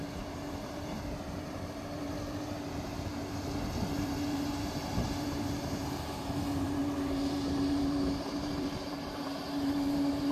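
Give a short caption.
Liebherr 746 crawler dozer's diesel engine running steadily under load.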